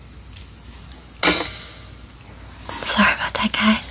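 A single sharp metallic click with a brief ring as small jewelry pliers work a jump ring and clasp on a metal chain. Near the end comes a soft, whispered muttering voice.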